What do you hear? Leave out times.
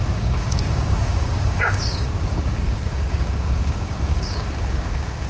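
Wild birds calling over a steady low background rumble.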